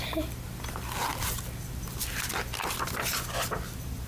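Paper pages of a picture book rustling and crinkling as the book is handled and turned around, a run of short crackles and clicks.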